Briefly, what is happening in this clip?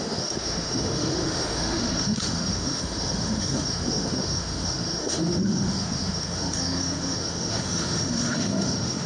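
Farrier's trimming tools working a horse's hoof: several sharp snaps at irregular intervals, with scraping in between. A steady high insect chirping runs underneath.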